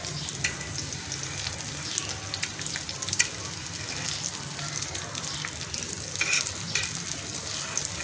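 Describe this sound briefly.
Shami kababs sizzling as they shallow-fry in oil on a flat griddle, with scattered pops and crackles. A metal spatula scrapes briefly now and then as the kababs are turned.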